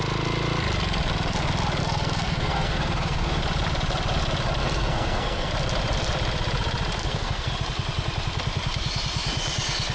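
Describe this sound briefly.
Motorcycle engine running while riding, with a few sharp clicks and rattles over a rough dirt road.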